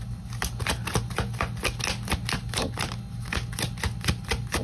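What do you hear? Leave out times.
An oracle card deck being shuffled by hand.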